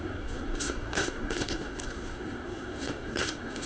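A deck of tarot cards being shuffled and handled: a run of short, sharp card snaps at irregular intervals, the loudest a little over a second in.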